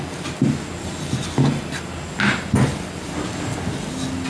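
Wooden rolling pin rolling paratha dough on a round wooden board: a soft rubbing roll with a sharp wooden knock about once a second. The loudest knocks come near the start and a little under two and a half seconds in.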